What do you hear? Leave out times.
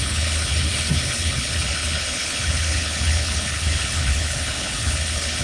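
Gas brazing torch burning with a steady hiss and a low rumble of flame, heating the copper pipe joints at a refrigerator compressor. A few faint ticks sound over it.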